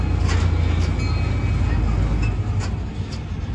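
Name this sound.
train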